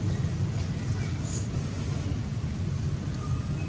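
A steady low rumbling noise, with a few faint short high peeps over it.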